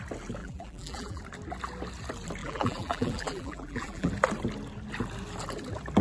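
Double-bladed kayak paddle dipping into river water in steady strokes: irregular splashes and drips, a few louder splashes past the middle.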